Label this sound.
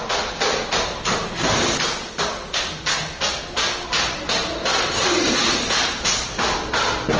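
percussion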